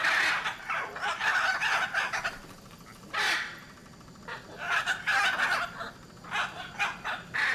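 Hyacinth macaws calling: a run of about six harsh squawks, some drawn out and some short, with brief pauses between.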